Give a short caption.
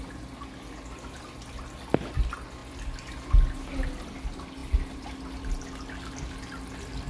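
Water trickling and dripping in a planted aquarium and paludarium setup, with scattered small drips over a steady low hum.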